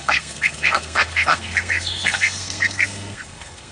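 A small flock of ducks quacking in short, quick calls, several a second, thinning out after about three seconds.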